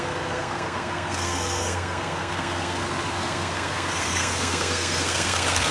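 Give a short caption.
Skid steer engine running steadily with a low hum while wet concrete feeds down a chute from its mud bucket.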